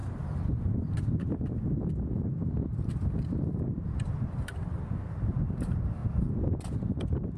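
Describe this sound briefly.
Wind buffeting the microphone as a loud, steady rumble, with scattered sharp scrapes and clicks of shovels and trowels cutting into soil.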